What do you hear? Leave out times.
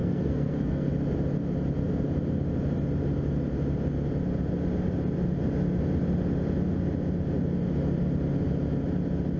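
Skyranger Classic microlight's engine and propeller running at a steady setting in flight, heard from inside the cockpit as an even drone.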